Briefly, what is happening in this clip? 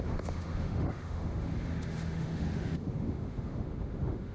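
Wind buffeting the microphone as a steady low rumble.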